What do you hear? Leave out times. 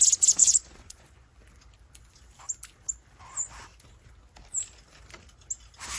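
Small birds at a hanging seed feeder: scattered short chirps and chip notes, wing flutters and light taps.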